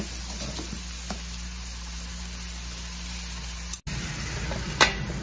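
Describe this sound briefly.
Vegetables sizzling in a hot wok as they are stir-fried, with light clicks of chopsticks turning them.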